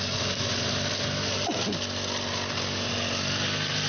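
A small engine running steadily in the background. A short falling cry cuts across it once, a little before the middle.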